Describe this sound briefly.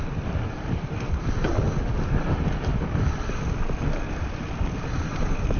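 Wind buffeting the camera microphone over the rumble of mountain bike tyres rolling fast on loose gravel.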